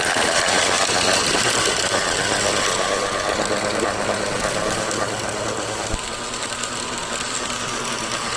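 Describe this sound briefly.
Walk-behind broadcast spreader rattling as it is pushed across a lawn, its spinner throwing out granular humate.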